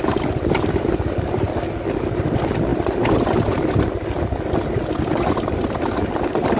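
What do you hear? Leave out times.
Yamaha NMax 155 scooter's single-cylinder engine running as it climbs a rough dirt road, with irregular knocks and rattles from the bumps.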